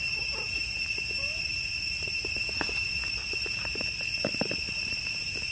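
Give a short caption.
Young macaques giving short, soft squeaks now and then over a steady high-pitched insect drone, with occasional crackles of dry leaves as they move.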